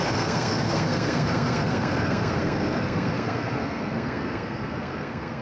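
Jet airliner on landing approach passing low overhead: a loud engine rush that fades steadily over the last few seconds as the plane moves away.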